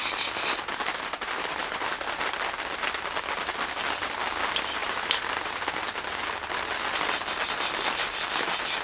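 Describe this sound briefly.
Steel wood chisel being rubbed back and forth on an oiled two-grit sharpening stone, a continuous gritty scraping.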